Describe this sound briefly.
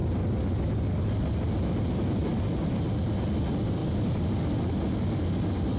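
Loud, steady low rumble heard inside the cabin of an Airbus A321neo during its landing rollout on the runway, from the engines and the aircraft rolling at speed.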